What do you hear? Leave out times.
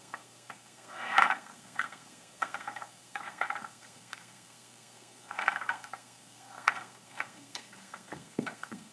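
Small metal ball rolling and clicking through the plastic tracks of a Perplexus Epic maze sphere as the sphere is turned by hand: irregular clicks and short rattles.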